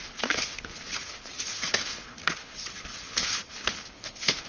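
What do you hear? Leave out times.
Irregular crunching and crackling of someone moving about in snow, with rustling, picked up by a trail camera's microphone.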